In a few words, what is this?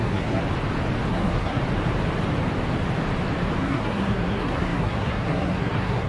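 aquarium filter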